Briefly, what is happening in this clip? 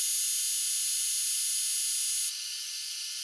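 Longevity Forcecut 80i plasma cutter hissing as it cuts 3/16-inch steel plate at 45 amps.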